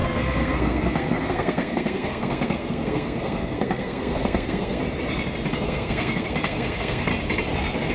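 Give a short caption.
A JR Freight electric locomotive and its long train of container wagons passing close by.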